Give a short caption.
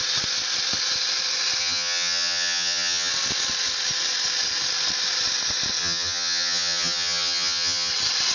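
Angle grinder with an abrasive disc grinding a steel rod, its motor whining steadily.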